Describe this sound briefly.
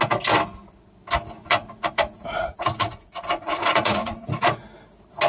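Irregular small metal clicks and clinks of nuts and an aluminum strap bracket being handled at a battery terminal.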